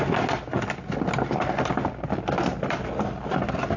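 Hot glue gun's trigger clicking and ratcheting in quick, irregular runs as it is squeezed to feed the glue stick and push glue out.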